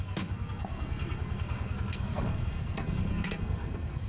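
Cleaver chopping meat on a wooden log block: about five sharp chops at uneven intervals, the first about half a second in, then a gap of over a second, then several more in the second half, two of them close together. A steady low rumble runs underneath.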